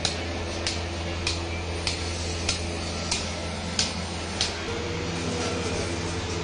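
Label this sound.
machine hum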